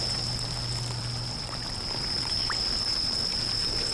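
Night insects trilling in one steady high-pitched tone, with a few short faint chirps about halfway through.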